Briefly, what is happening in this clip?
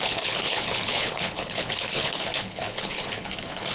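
Plastic alphabet letters clattering as they are handled and dropped onto the table, a dense rattle of small clicks in several bouts.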